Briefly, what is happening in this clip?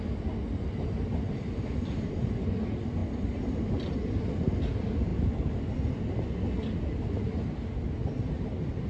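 Southeastern electric multiple-unit train running past over the tracks, with a steady wheel rumble and a thin high wheel squeal.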